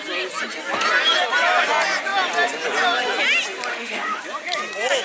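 Many high children's voices chattering and calling out at once, overlapping, with no clear words. There is a sharp knock about five seconds in.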